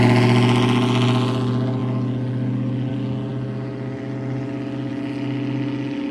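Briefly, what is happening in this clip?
1969 Ford F100's 390 FE V8 idling through dual Borla ATAK mufflers with an X-pipe, a steady low exhaust note.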